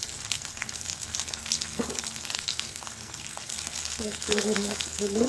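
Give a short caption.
Potato wedges and green chillies sizzling steadily in hot oil with panch phoron in a metal kadai, with a metal spatula scraping and knocking against the pan as they are stirred.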